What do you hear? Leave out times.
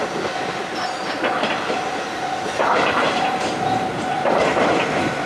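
Echizen Railway electric train approaching and pulling into the platform.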